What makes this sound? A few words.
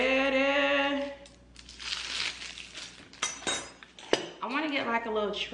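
plastic wrapping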